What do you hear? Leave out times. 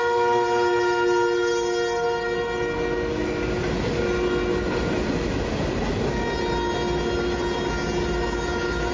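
Freight train diesel locomotives rumbling past.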